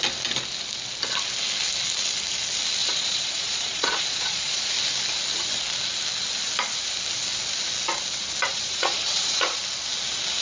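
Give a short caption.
Mushrooms and rice cakes frying on a rectangular grill pan in a steady sizzling hiss. Sharp clicks scattered throughout are the metal tongs tapping the pan as pieces are turned.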